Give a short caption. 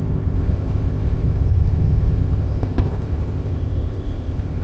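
Nissan Patrol Y60 driving, heard from inside the cabin.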